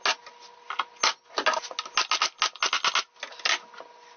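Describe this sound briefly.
Pneumatic stapler driving staples into the glued pine top boards of a wooden hive pallet: sharp shots, often several in quick succession, with short pauses between.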